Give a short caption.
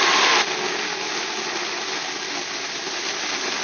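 Steady road noise heard from inside a car driving on a rain-wet highway: tyre rush and rain on the car over a low engine hum.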